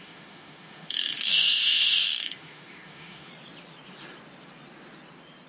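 A fishing reel whirring in one burst of about a second and a half, starting about half a second in.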